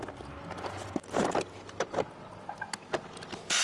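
Scattered light clicks and knocks of hands and tools on a garden cart wheel, then a short spray hiss near the end as an aerosol lubricant is sprayed at the wheel hub and axle nut.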